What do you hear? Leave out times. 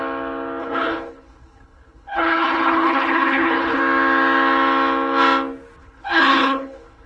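1989 RSL3LRF multi-bell air horn sounding a steady chord in a series of about seven blasts.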